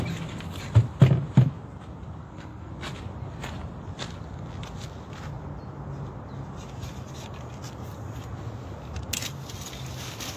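Handling noises of things being packed up on a wooden bench: three knocks about a second in, then faint scraping and shuffling with small clicks, and a rustle of umbrella fabric near the end as the umbrella is taken down.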